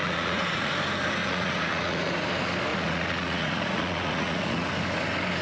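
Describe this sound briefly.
Large helicopter running on the ground with its rotors turning.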